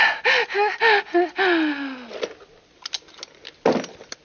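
A woman's frightened gasps and whimpers, ending in a long falling moan. Then a few light clicks and a soft knock near the end.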